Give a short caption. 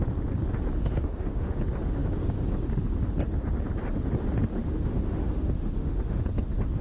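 Wind buffeting the microphone at the bow of a ship under way: a steady low rumble with constant small crackles.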